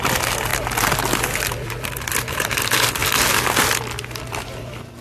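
Plastic snack bags crinkling as they are pulled from a stack on a shelf, a dense crackle that thins out near the end.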